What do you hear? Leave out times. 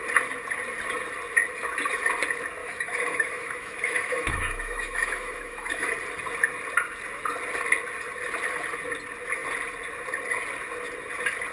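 Pool water lapping and gurgling around a half-submerged waterproof camera, with many small splashes and clicks.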